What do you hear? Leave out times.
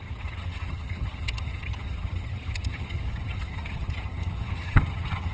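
Wind buffeting a helmet camera's microphone as a mountain bike rolls down a dirt and gravel track. A few sharp knocks come from the bike going over bumps.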